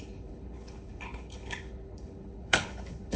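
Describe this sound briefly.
A wire whisk in a stainless steel mixing bowl, beating an egg into melted butter and brown sugar. A few faint clicks come first.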